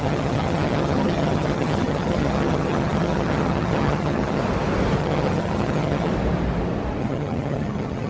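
A waterfall pouring down rockwork: a loud, steady rush of water, a little quieter near the end.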